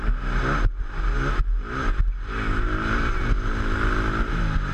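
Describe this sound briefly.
A 450cc motocross bike's engine racing, its revs climbing and dropping again and again as the rider works the throttle and shifts. Steady wind rush on the helmet microphone, with clatter and knocks from the bike over the bumps.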